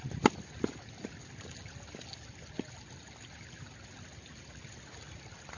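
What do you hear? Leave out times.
Shallow river water splashing and trickling as a mesh net bag is handled at the water's edge.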